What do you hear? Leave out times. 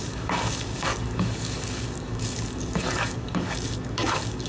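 Spatula stirring rice in a pan, scraping and knocking against it in irregular sharp ticks.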